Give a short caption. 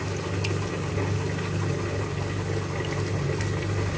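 Hand squeezing and kneading soaked tamarind in a small steel bowl of water, the water sloshing, to dissolve the tamarind into a pulp. A steady low hum runs underneath.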